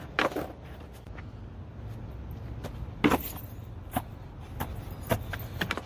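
Skateboard knocking and slapping on concrete: a string of sharp, irregular clacks as the board is popped and landed, the loudest about half a second in and again near the middle, over a steady low rumble.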